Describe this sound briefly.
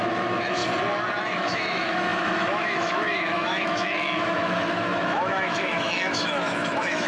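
Several SST 60 tunnel race boats' outboard engines running at racing speed out on the lake, a steady multi-tone drone, with people's voices over it.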